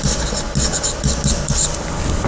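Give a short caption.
Stylus writing on a tablet: faint, irregular ticks and short scratches of the tip on the surface as characters are written out by hand.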